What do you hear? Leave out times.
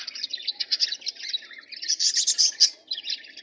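Many caged budgerigars chattering together: a dense stream of high chirps and warbles in bursts.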